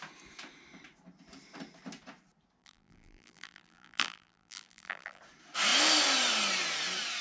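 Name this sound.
paddle mixer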